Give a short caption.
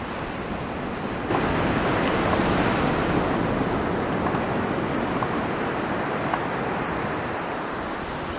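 Ocean surf washing steadily, with wind rumbling on the microphone.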